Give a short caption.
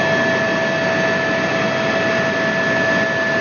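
Eurocopter EC130 helicopter in flight, heard from inside the cabin: a steady rush of turbine and rotor noise with a constant high whine.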